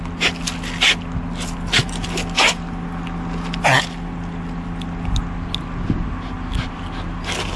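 Small dog making short, sharp huffs and snorts through its nose, about six spaced a half-second to a second apart over the first half, then fading to faint ticks.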